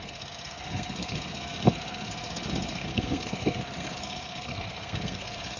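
A small engine running steadily at idle, with a few dull knocks over it, the sharpest about two seconds in.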